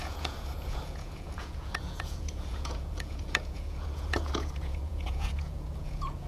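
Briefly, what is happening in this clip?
Scattered light clicks and taps from a plastic front fender, bolts and a socket wrench being handled, over a steady low hum.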